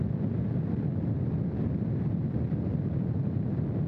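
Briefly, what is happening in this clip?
Steady wind rush over the microphone mixed with the drone of a Honda VFR750's V4 engine, the motorcycle cruising at road speed with no change in pace.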